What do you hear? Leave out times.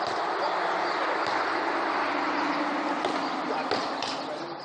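A volleyball being struck by hands and forearms in a beach volleyball rally.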